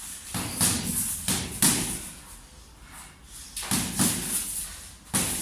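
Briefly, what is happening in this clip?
Boxing gloves punching a heavy bag in combinations.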